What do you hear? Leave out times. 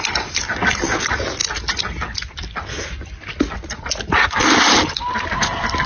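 Close-up eating sounds of spicy noodles: wet chewing and lip smacks as quick clicks.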